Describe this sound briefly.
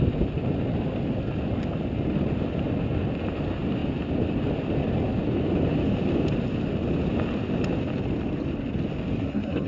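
Wind rushing over the camera microphone and mountain-bike tyres rolling fast over loose dirt and gravel on a descent, with the bike rattling and a few sharp knocks along the way.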